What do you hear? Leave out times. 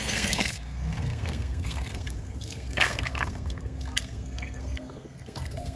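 Water pouring and sloshing as raisins are washed by hand in a steel bowl.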